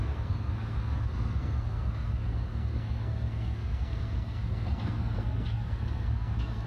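Double-stack container well cars of a freight train rolling past at a steady speed: a continuous low rumble of wheels on rail.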